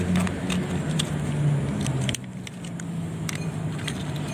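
Light clicks and rattles of plastic toy vehicles being handled and set down on gravel, over a low steady hum that cuts off abruptly a little under two and a half seconds in.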